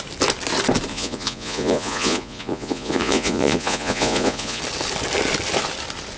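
Plastic shrink wrap being torn open and pulled off a sealed album box, crinkling with many sharp crackles.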